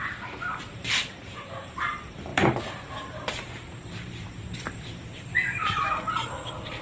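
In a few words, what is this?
bird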